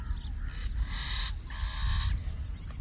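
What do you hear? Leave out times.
Birds calling faintly across open water.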